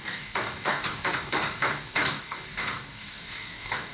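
Wooden spatula scraping and knocking against a stainless steel skillet as crumbled tofu is stirred, a quick run of strokes several a second that thins out near the end.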